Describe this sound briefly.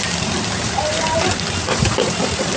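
Sliced onions sizzling in hot oil in a kadhai while a steel slotted spatula stirs them.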